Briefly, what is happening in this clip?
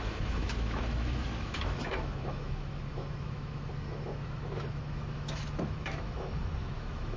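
A vehicle engine idling steadily, with a few short, sharp knocks and clicks over it.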